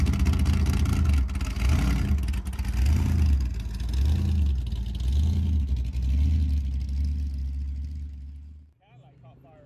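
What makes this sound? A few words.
car engine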